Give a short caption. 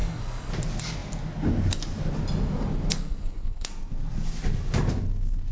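Inside an old Otis traction elevator car.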